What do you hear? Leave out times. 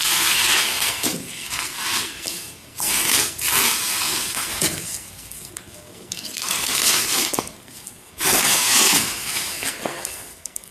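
Plastic bubble wrap being pulled off a plastic tub and crumpled, rustling and crinkling in irregular bursts.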